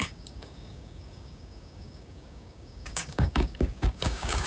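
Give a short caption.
A calico cat's paws and claws scrabbling and thumping on tatami and a corrugated-cardboard scratcher as it pounces after a wand toy.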